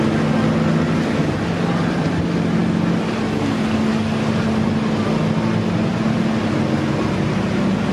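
Car ferry's diesel engines running with a steady low hum, over a broad rush of wind and water.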